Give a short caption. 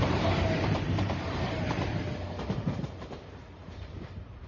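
A JR Shikoku 2700 series diesel limited express, the yellow Anpanman train, passing close by.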